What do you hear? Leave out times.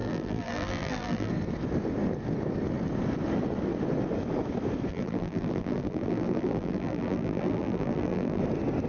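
Motorcycle engine running on the move, mixed with wind and road noise on the camera microphone.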